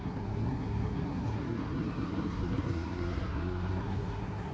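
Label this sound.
truck engine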